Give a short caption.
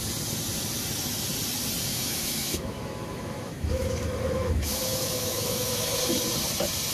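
The imes-icore CORiTEC 350i PRO 5-axis dental CNC mill is running, its motors whining in short stop-start runs as it moves.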